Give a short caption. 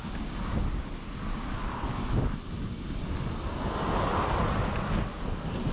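Wind buffeting the microphone of a cyclist riding downhill.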